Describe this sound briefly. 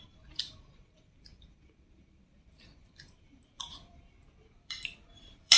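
Close mouth sounds of someone eating fried rice.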